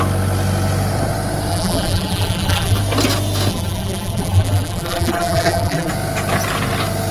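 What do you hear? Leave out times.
Komatsu PC75 mini excavator's diesel engine running steadily as the machine pushes and lifts soil, with scattered sharp knocks and clanks from the working machine.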